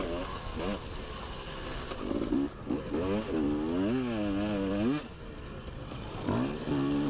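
Husqvarna motocross bike's two-stroke engine being ridden hard, revving up and down as the throttle opens and closes. The pitch climbs and falls several times, with a brief dip about five seconds in.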